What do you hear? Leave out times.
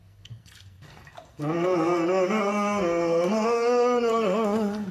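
Soft clicks and handling noise as a milk carton's cap is opened.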